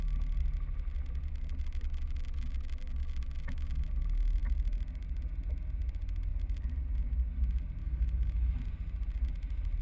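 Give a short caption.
Steady low rumble of wind and water noise on the bow-mounted camera of an inflatable rescue boat under way on choppy water.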